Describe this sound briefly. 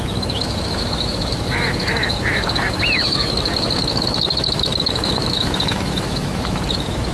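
Grey-capped greenfinch calls: short runs of rapid notes.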